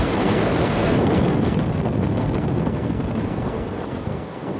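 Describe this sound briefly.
Steady rush of freefall wind blasting over the camera's microphone during a skydive.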